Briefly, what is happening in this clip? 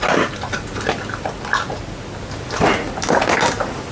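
A dog crunching a small dry biscuit treat: a quick run of sharp crunches.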